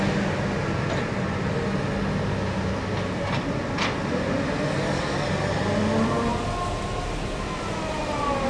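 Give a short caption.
Sennebogen 735 E timber handler's diesel engine and hydraulics running steadily.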